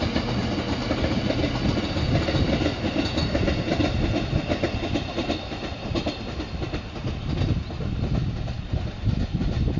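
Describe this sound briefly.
Electric multiple-unit commuter train passing, its wheels clacking over the rail joints with a high metallic ring.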